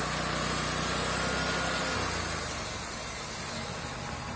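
A Wood-Mizer band sawmill is running, its engine hum under a strong high hiss from the spinning band blade as it slices a steak off a venison loin. About two seconds in, the engine note changes. Over the last second or two the sound fades down toward idle.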